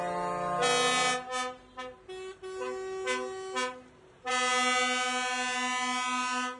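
Truck horns honking in protest as a convoy of lorries drives past: a long blast, then a run of short toots from several horns, then another long blast of about two seconds. After that only the low, steady noise of the passing trucks remains.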